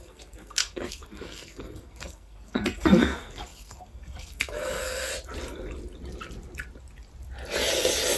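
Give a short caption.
Close-miked chewing and wet mouth sounds of a person eating rice with gravy by hand: irregular soft smacks and clicks.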